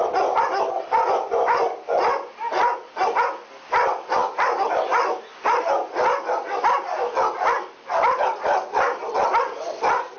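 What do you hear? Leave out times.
Many shelter dogs in chain-link kennel runs barking over one another, a loud continuous din of overlapping barks and yips with no break.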